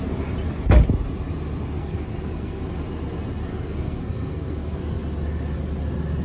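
The 2016 Freightliner M2's Cummins ISB 6.7-litre diesel idling steadily, heard from inside the cab, with one loud thump about half a second in.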